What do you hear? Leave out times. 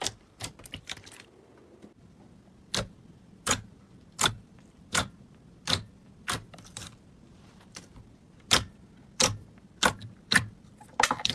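Slime being worked by hand.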